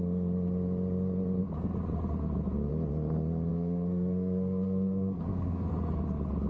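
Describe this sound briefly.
Yamaha R6's inline-four engine running at low revs as the motorcycle rolls slowly. Its pitch falls and rises several times as the throttle is closed and opened.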